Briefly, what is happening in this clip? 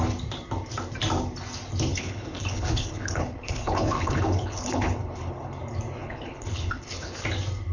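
Asian small-clawed otter splashing and paddling in shallow water in a bathtub: irregular splashes and sloshing against the tub's sides.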